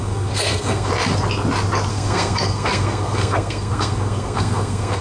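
Mouth chewing a big mouthful of boiled pork wrapped in kimchi (bossam): faint, irregular crunches and clicks, over a steady low hum.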